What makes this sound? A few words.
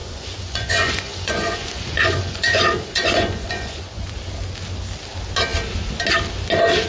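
fork stirring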